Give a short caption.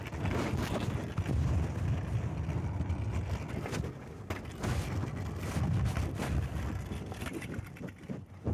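Phone microphone rubbing and knocking inside a pocket: loud, uneven fabric rustling and scraping with scattered clicks and several heavy low thumps.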